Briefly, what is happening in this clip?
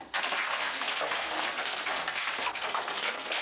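A few light knocks and a thud.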